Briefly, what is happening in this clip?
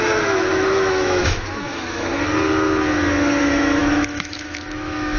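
Racing tri-hull boat's engine running hard at speed, heard from on board, with the rush of wind and spray on the microphone.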